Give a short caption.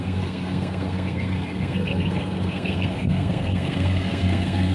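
Kubota crawler combine harvester running steadily as it cuts rice.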